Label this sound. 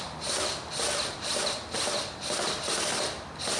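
cordless drill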